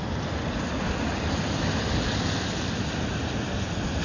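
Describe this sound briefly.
Steady ocean surf washing on the beach, with wind rumbling on the microphone.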